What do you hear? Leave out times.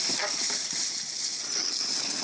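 Electric RC monster truck with a Tekin Pro-4 4000kv brushless motor driving over a rocky dirt hill.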